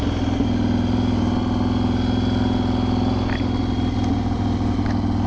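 Yamaha Raider cruiser's big V-twin engine running steadily at an even road speed, heard from the rider's seat.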